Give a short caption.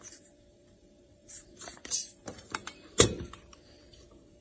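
Scattered light clicks and clinks of china dishes being handled.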